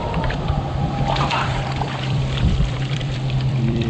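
Water splashing and the landing net working in the shallows as a small hooked fish is netted, with a few sharp splashes, over a steady low engine hum.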